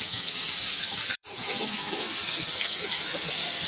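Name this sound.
stream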